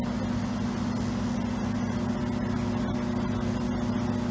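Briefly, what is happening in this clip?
Diesel engine of heavy construction equipment running steadily at constant speed, an even low drone.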